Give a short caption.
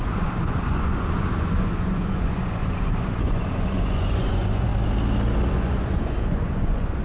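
Diesel engines of a line of large farm tractors running close by, loud and steady.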